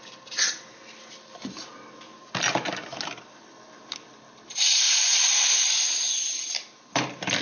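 Butane refill can hissing steadily for about two seconds as gas is injected into the vintage Firebird lighter's brass fuel tank valve. A few light knocks come before it.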